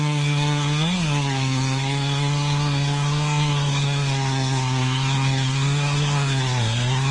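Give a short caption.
Husqvarna 372XP two-stroke chainsaw bucking a log into rounds.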